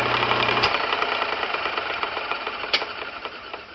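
Electric power drill running, then winding down: its steady motor hum cuts out about a second in and the whir fades away as it spins down, with a couple of sharp clicks along the way.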